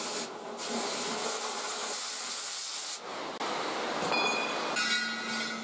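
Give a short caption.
MIG welding on a steel boat stand: spells of crackling, hissing arc that start and stop abruptly, with short pauses between beads.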